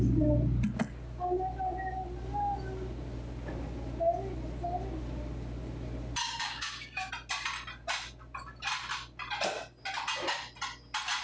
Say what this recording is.
Soundscapes > Indoors
Sounds of a dish-pit in the kitchen of a fine dining establishment somewhere in Tulsa, OK.
kitchen, voices